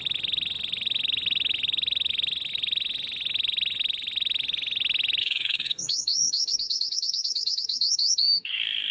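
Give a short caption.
Canary singing loudly in a string of rolls and trills.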